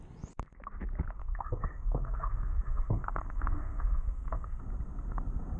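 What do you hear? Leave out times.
Lake water heard from inside a submerged camera housing: a muffled, low sloshing rumble with many small clicks and bubbles.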